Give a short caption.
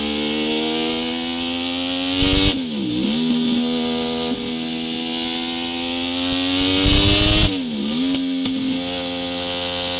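Ducati Streetfighter V4's 1103 cc Desmosedici Stradale V4 engine revving through Mivv X-M1 slip-on silencers. Its pitch climbs slowly.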